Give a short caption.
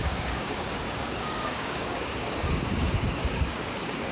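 Steady rushing of a waterfall and river rapids, with occasional low buffeting of wind on the microphone.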